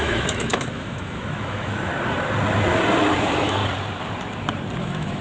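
A few light clicks of a small screw and precision screwdriver on an aluminium second-HDD caddy, over a steady background rumble that swells about two and a half seconds in.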